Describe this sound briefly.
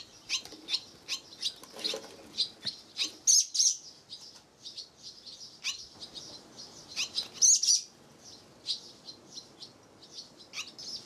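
Swallows twittering.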